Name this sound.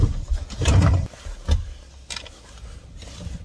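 car seat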